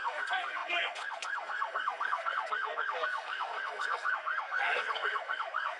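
Police car siren in yelp mode, rapid up-and-down sweeps about five a second, running continuously. There is a brief loud burst of noise right at the start.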